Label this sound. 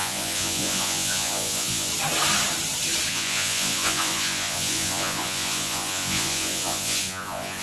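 shower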